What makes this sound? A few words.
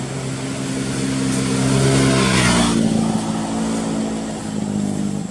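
vehicle engine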